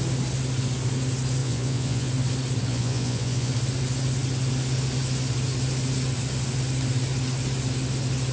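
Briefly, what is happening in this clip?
Chopped vegetables and tomatoes sizzling steadily in a frying pan over a low hum.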